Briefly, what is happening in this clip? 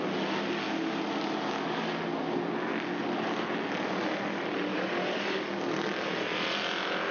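V8 dirt-track stock car engines running at race pace, their pitch rising and falling as the cars lap the oval.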